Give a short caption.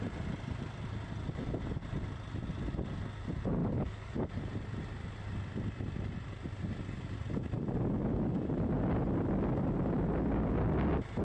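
Motorcycle engine running steadily while riding, with wind rushing over the microphone.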